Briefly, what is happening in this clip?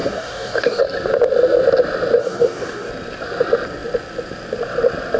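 Muffled underwater sound of the ROV's electric thrusters whirring, swelling and fading as they are switched on and off, with scattered clicks.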